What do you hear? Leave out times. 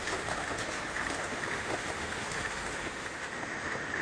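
Steady rain falling, with many separate drops ticking on close surfaces.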